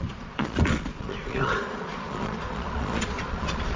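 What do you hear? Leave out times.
Plastic cold air intake box and parts being pushed, bent and worked into place by hand: irregular knocks, clicks and scraping, with a few sharper knocks along the way.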